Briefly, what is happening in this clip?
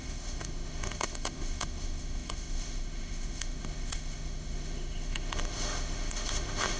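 Irregular sharp clicks and taps over a low steady hum.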